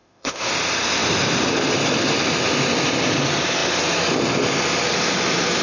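AR630tss electric pressure washer rinsing foam off a car with a rinse nozzle. It starts suddenly about half a second in, then holds a steady hiss of high-pressure water spray.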